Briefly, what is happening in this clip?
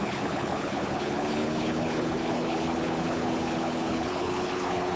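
Engine of a narrow-gauge railway vehicle running along the line.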